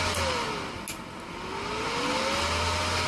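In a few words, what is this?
welding machine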